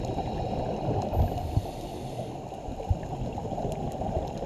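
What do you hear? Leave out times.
A scuba diver breathing through a regulator, heard underwater through a camera housing.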